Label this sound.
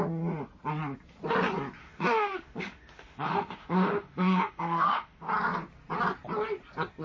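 dog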